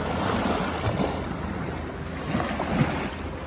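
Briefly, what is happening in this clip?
Small waves washing over rocks and lapping onto a sandy beach.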